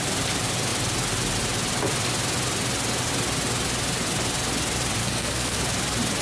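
Steady hiss of background room tone and recording noise, with one short click a little over one and a half seconds in.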